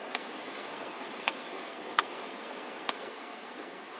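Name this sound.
ocean surf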